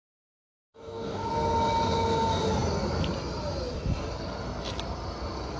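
PowerBully 18T tracked carrier running, its Cummins QSB diesel engine and drive giving a low rumble with a steady whine over it that slides down in pitch about two and a half to three and a half seconds in. The sound starts suddenly about half a second in, with a few faint clicks later on.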